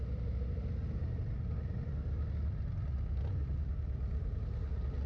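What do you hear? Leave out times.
Bagger motorcycle engine running steadily at low cruising speed with a deep rumble, heard close up from a camera mounted on the bike.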